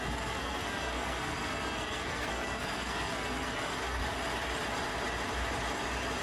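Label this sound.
screw machine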